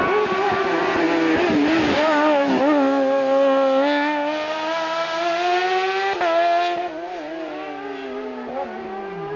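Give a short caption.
Small race car's engine at high revs.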